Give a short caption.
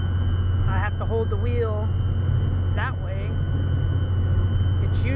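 Inside the cab of a Dodge pickup with a Cummins diesel at driving speed: a steady low engine and road drone under a steady high whistle from the curved LED light bar, which makes the truck sound like a jet. Wavering whistle tones rise and fall over it.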